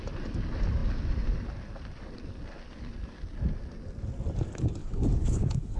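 Mountain bike rolling over a rough dirt trail: wind rumbling on the microphone, tyre noise, and the bike rattling and clattering over bumps, with the clattering thickening in the second half.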